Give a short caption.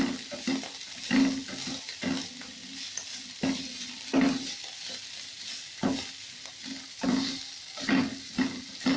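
Diced chicken and green capsicum sizzling in a nonstick frying pan, its juices cooked off.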